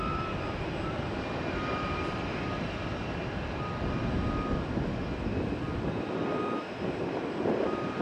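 Jet engine noise of an Airbus A321 climbing out just after takeoff, a steady rumble at full climb power. A short high beep repeats about once a second behind it.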